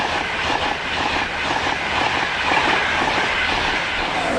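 A train passing at speed on a main line: a steady rush of wheel and rail noise with a regular clattering beat, which cuts off abruptly at the end.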